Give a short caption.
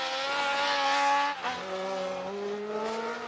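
Ferrari 312T2 Formula One car's flat-twelve engine at high revs.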